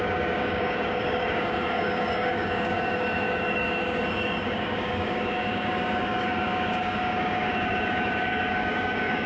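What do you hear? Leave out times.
Toy electric train running on the layout: a steady mechanical whir from motor and wheels on track, with a constant hum.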